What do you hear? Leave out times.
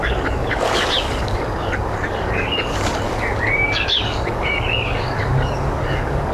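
Many birds chirping and calling in short, overlapping calls, over a steady background rush.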